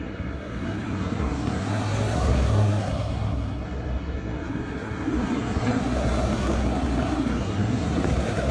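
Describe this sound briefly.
Buses driving past in a procession, their engines and tyres swelling and fading as each one goes by.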